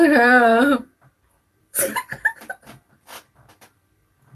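A woman laughing: a long, wavering, high-pitched laugh for about a second, then short breathy bursts of giggling that die away.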